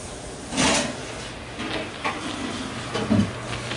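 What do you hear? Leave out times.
Handling noise from a phone camera being moved around.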